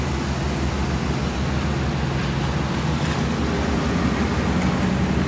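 Steady outdoor rushing noise with a heavy low rumble and a hiss on top, unchanging and without distinct events.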